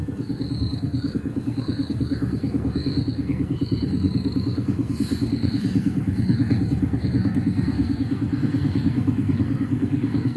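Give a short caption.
An engine runs steadily with a low, fast, even thumping.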